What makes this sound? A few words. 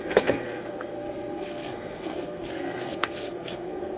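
brush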